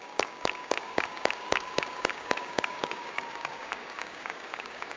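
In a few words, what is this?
applause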